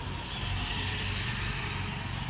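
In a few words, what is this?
vehicle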